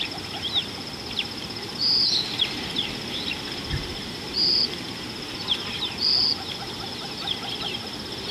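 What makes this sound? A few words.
insects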